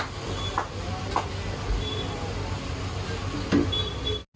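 Metal spatula and knife clicking and scraping on a large flat griddle (tawa) as a cooking mash is chopped and turned. There are three sharp clicks in the first second and a half, over a steady low hum.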